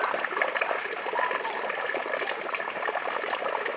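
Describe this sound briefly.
Steady splashing and bubbling of water churning out of a pipe submerged in a tarpaulin-lined fish tank.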